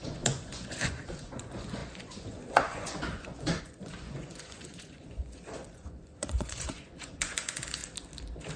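Fluffy slime being pulled out of its plastic tub and squeezed and stretched by hand, giving an irregular run of soft crackles, pops and squishes, with a sharper click about two and a half seconds in and a busier cluster near the end.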